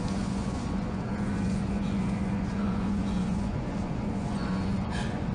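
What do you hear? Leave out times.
Soundtrack of a dance film.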